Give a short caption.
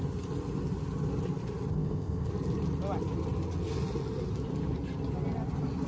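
Irregular sharp clinks and scrapes of a steel spoon against steel pots and bowls as chickpea curry is ladled out, over a steady rumble of street traffic and nearby voices.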